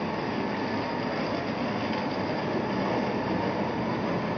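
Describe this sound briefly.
Electric commuter train at the platform.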